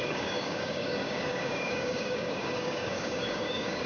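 A freight train of autorack cars rolling past, with steady, loud wheel-on-rail noise and thin, steady squealing tones over it.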